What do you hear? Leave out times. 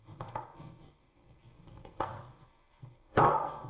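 Scattered knocks and clicks as the loose steel claw-pole halves and magnets of a home-made alternator rotor are pulled apart and set down on a wooden table.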